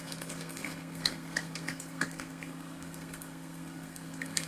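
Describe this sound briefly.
A cat chewing a mouse.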